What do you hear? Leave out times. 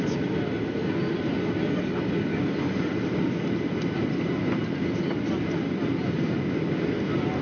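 Steady cabin noise inside a Boeing 737-800 in flight, heard from a window seat over the wing: a loud, even rumble of airflow and the CFM56 engines, unchanging throughout.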